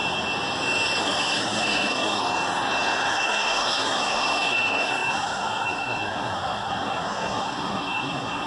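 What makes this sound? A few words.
drone noise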